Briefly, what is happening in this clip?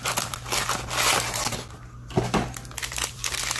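Foil-wrapped Bowman baseball card packs crinkling as they are handled.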